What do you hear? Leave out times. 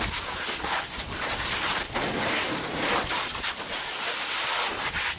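Fire hose nozzle spraying water into a burning building.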